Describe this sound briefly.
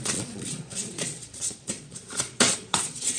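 Oracle cards being shuffled by hand: a quick, irregular run of soft card slaps and flicks.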